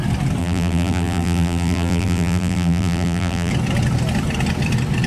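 Engine of a lifted 1950s Chevrolet pickup running at idle as the truck creeps past, a steady low rumble, with crowd chatter around it.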